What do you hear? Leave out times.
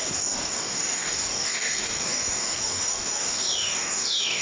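Tropical forest ambience: a steady high-pitched insect chorus.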